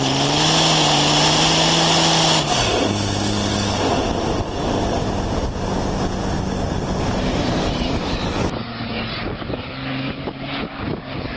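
Diesel big-rig race truck engine running hard. It holds a steady high note, then drops sharply in pitch about two and a half seconds in, as when the driver lifts or shifts, and runs on at the lower note. Near the end the engine is heard from further off, duller and rougher.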